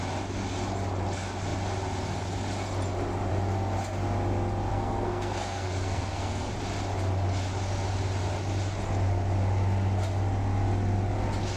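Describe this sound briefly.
Railway track tamping machine packing ballast under the track: its engine and hydraulics run steadily.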